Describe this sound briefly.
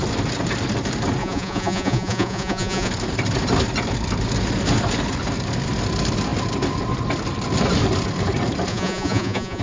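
A vehicle driving along a road.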